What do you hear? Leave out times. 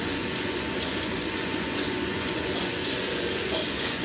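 Commercial gas wok range running with the kitchen extraction: a steady rushing noise, with food sizzling in a wok and a few sharp clinks of metal utensils against the pans.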